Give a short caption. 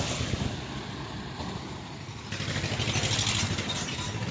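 Road vehicles passing close by.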